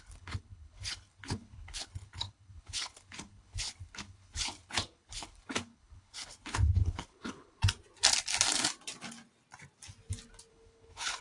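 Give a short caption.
Stack of 1989 Fleer cardboard baseball cards being thumbed through one card at a time, the cards sliding and flicking against one another: a run of soft, irregular swishes and clicks.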